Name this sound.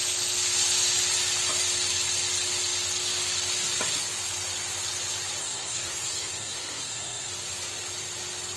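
frying fish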